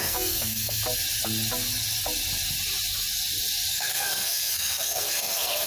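Butter sizzling as it is spooned into a hot aluminium pot on a charcoal brazier, a steady hiss, with a few light clicks of the spoon against the pot in the first couple of seconds.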